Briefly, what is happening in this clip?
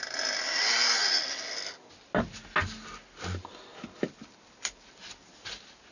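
Hard plastic 3D-printed mold pieces being handled on a workbench: scraping and rubbing as they are slid and pressed into place.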